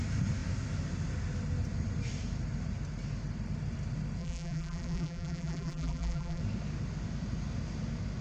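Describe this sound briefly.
Steady low rumble of a car's tyres and engine heard inside the cabin while driving on a highway.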